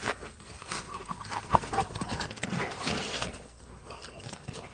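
Central Asian Shepherd dogs (Alabai) playing, heard faintly as breathing and scuffling on grass.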